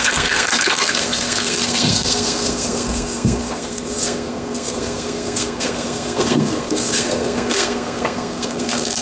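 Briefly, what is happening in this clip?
Salt poured from opened round canisters into a bin of warm water, a steady rushing hiss like running water.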